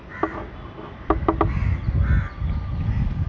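Chalk on a blackboard: a few sharp taps and short strokes in the first two seconds as an answer is written and boxed. A low rumble comes in underneath about a second in, and a bird calls faintly in the background.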